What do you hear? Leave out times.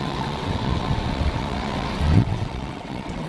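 Berlin U-Bahn IK-series trains moving through the station: the electric traction drive whines in several tones that glide up and down in pitch over a steady wheel-on-rail rumble, with a few heavy thumps.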